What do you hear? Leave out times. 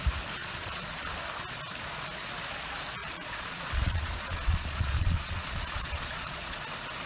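Small artificial waterfall spilling steadily over a concrete ledge into a pool, an even splashing hiss.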